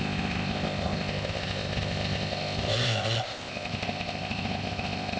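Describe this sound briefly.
Gasoline chainsaw bucking a large log on the ground.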